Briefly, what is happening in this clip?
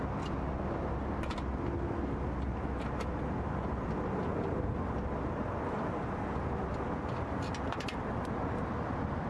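Steady background noise like road traffic, with a few faint clicks and taps as hands handle the wiring connectors inside the bare car door.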